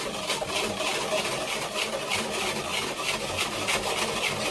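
Wire balloon whisk beating whole eggs in a stainless steel bowl, rapid rhythmic strokes of the wires scraping and clinking against the metal, about three to four a second: whipping the eggs to a foam.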